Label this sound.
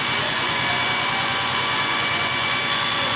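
CNC router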